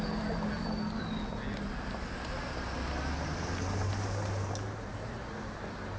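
Busy city street traffic: car engines running and tyre noise, with a deeper engine note swelling as a vehicle passes about three and a half seconds in.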